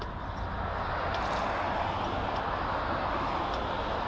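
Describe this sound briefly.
Steady rushing noise of a bicycle ride along a city bike lane: wind and rumble on the microphone, with city traffic noise.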